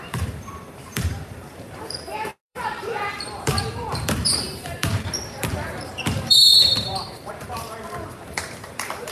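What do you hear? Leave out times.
A basketball bouncing on a hardwood gym floor during play, with players' and spectators' voices echoing around the gym.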